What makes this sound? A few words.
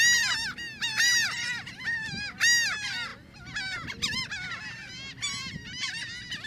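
gull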